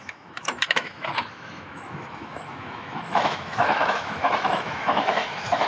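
A freshly landed common carp flapping in a landing net, giving a few sharp clicks and then a run of rapid, loud slaps and rustles against the net and mat.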